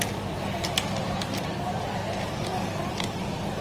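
Hubbub of indistinct children's and adults' voices echoing in a large indoor hall over a steady low hum, with a few sharp knocks, the loudest near the end.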